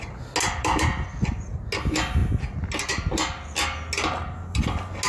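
Irregular metallic clicks and knocks as the screw on a satellite dish's tripod mount is tightened.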